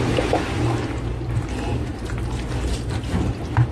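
Spatula stirring a thick, creamy tuna and corn salad in a mixing bowl: soft wet squishing, with two light knocks of the spatula against the bowl shortly before the end.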